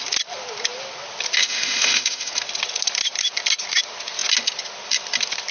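Hand tool working the oil pump bolts on an opened BMW M54 engine block: short, sharp metallic clicks and clinks coming at an uneven pace.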